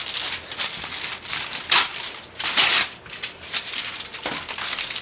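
Heavy-duty aluminium foil crinkling and rustling as it is handled and folded around a box, with one sharper, louder crackle about two seconds in.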